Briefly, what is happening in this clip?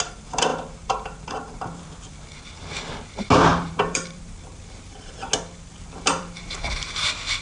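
Combination wrench clinking and tapping against the metal crankcase of a 1944 Briggs & Stratton Model B engine while the oil pump is bolted in. It is a run of light metallic clicks.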